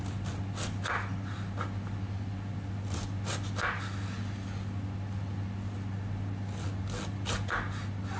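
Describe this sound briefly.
Knife slicing red cabbage into strips on a cutting board.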